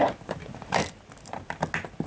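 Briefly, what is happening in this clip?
Plastic clicks and knocks from fitting the hose back onto a 1995 Hoover Turbopower 2 upright vacuum cleaner by hand.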